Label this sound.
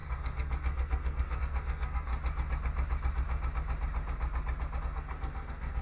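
boat engine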